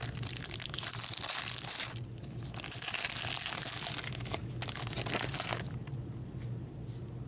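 Plastic wrapper of a hockey card pack being torn open and crinkled by hand. The crinkling is dense for about two seconds, breaks off briefly, goes on until about five and a half seconds in, then quiets down.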